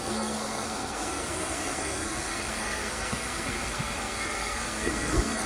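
Lefant M210 robot vacuum running, a steady hiss-like whir with a faint high steady tone, coming up a little under half a second in.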